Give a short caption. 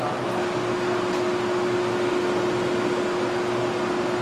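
A steady mechanical hum with one constant tone running through it.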